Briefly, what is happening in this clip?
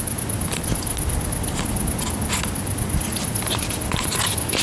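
Scattered irregular taps and clicks.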